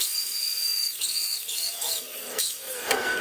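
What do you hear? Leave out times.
Electric plunge router running at high speed, its whine dipping in pitch again and again as the bit bites into the wooden board while a channel is routed freehand.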